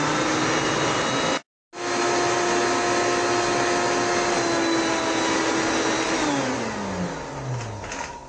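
A 500-watt Walita countertop blender's motor running at full speed, pulping chopped parsley with no water added. The sound cuts out completely for a moment about one and a half seconds in. Near the end the blender is switched off and the motor winds down, falling in pitch over about a second and a half.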